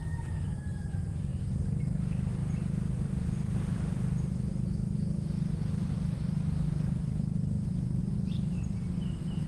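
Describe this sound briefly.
Evening ambience: a steady low rumble under a steady high insect drone.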